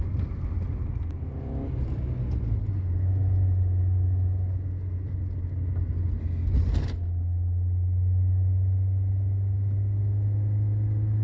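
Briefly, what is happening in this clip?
Car engine and road noise heard from inside the cabin while driving: a steady low drone.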